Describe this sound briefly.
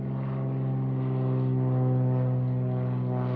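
Propeller airplane passing overhead.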